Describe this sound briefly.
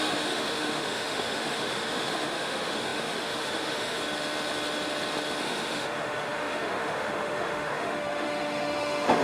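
Vintage Mercury Mark 55 four-cylinder two-stroke outboard running steadily at speed.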